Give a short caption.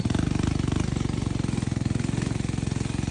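ATV (quad bike) engine running close by with a fast, even pulsing beat.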